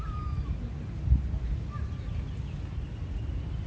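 Outdoor ambience with a steady low rumble on the microphone, two short faint animal calls, one near the start and one about two seconds in, and a single thump a little over a second in.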